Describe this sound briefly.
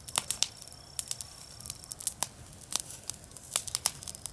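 Dry grass burning, crackling and popping.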